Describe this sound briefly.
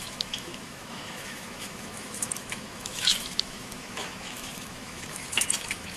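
Wet mouth sounds of licking and sucking on fingers: a few short slurping, smacking clicks over a low room hum.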